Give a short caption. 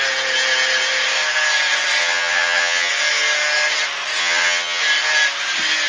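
Electric angle grinder spinning up with a rising whine.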